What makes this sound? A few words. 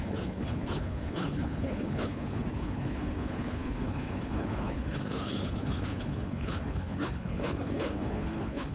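ATV engine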